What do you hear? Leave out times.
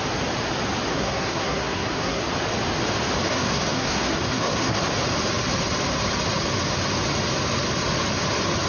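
Waterfall about 12 feet high.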